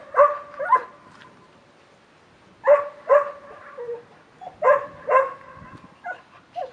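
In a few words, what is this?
dog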